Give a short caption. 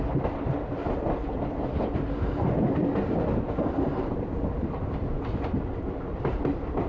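Diesel-hauled express train running, its wheels clattering over the rail joints under a steady rumble.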